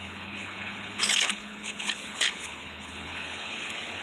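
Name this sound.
vehicle engine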